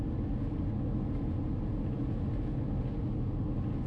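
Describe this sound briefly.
Camper driving at a steady speed on a sealed road, heard from inside the cabin: an even engine and tyre rumble with a faint steady hum that does not change.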